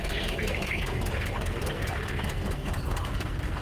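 Two-cylinder John Deere tractor engine popping out a steady, rapid beat under load as it pulls the sled. The beats fade near the end, under faint crowd murmur.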